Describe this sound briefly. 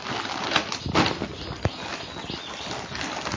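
Thin plastic shopping bag crinkling and rustling as it is handled and opened.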